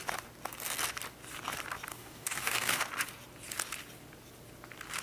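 Bible pages being leafed through: several rustling swishes of thin paper with a few light ticks. The loudest swish comes about two and a half to three seconds in.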